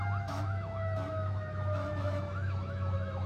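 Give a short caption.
A Federal Q mechanical siren on a fire engine, repeatedly wound up and left to coast down.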